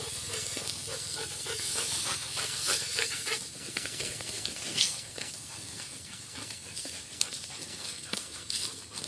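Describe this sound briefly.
A dog panting in quick, even breaths, over a rustling hiss of grass.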